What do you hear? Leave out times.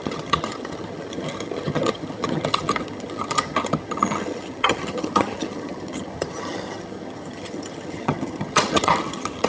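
Plastic push-pin retainers being pried out of a plastic inner fender liner with a trim tool: scattered clicks, snaps and knocks.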